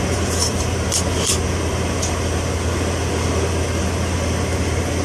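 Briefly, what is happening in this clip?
Tarot cards being flipped and slid over one another in the hands, giving a few short, soft card swishes and clicks, over a steady low hum.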